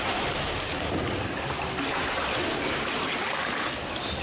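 Water sloshing and trickling, a steady wash with no clear rhythm of strokes.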